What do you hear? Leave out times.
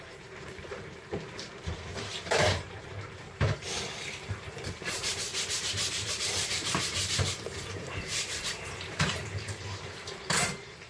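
Kitchen work noises.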